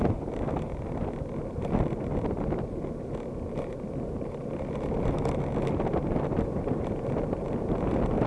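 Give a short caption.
Wind buffeting the microphone of a handlebar-mounted camera on a moving bicycle, over a steady rumble of tyres on the road.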